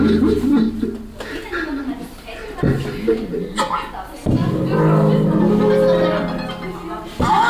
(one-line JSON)
{"title": "stuttgart, old castle, landesmuseum", "date": "2010-06-20 14:35:00", "description": "inside the old castle museum - here an exhibition for kids\nsoundmap d - social ambiences and topographic field recordings", "latitude": "48.78", "longitude": "9.18", "altitude": "252", "timezone": "Europe/Berlin"}